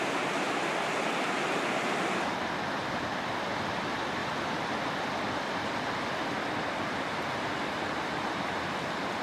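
Rushing river water running over rocks and rapids, a steady rush of noise. About two seconds in it changes to a duller, slightly quieter rush with more low rumble.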